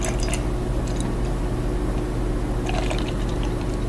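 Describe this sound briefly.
Beer poured in a steady stream from a can into a tall IPA glass.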